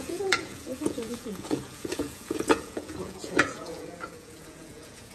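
A plastic spoon stirring pasta in a large aluminium pan, scraping and knocking sharply against the metal several times, over the faint sizzle of frying.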